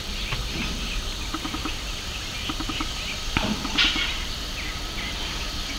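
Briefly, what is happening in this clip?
Outdoor garden ambience.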